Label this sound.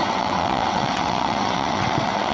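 tractor engine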